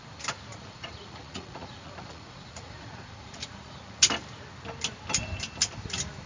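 Scattered light metallic clicks and taps of drum-brake hardware (shoes, springs, clips) being handled and fitted, one sharper click a little past four seconds in and a quicker run of clicks near the end.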